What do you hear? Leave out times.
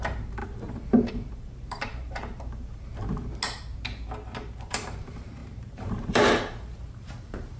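Socket wrench loosening the cylinder head bolts of a Briggs & Stratton L-head engine one after another, in the torque-sequence order.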